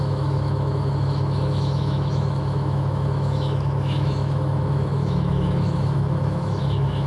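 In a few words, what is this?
lathe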